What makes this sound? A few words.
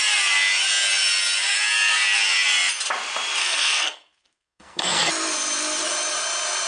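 power drill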